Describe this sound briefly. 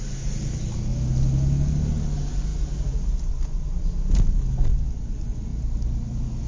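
Car engine and road noise heard from inside the cabin while driving slowly, the engine note rising and falling a little.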